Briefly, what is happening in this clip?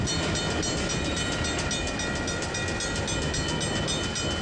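A freight train rolling slowly through a railroad grade crossing, its cars rumbling and clacking over the rails, with the crossing bells ringing steadily.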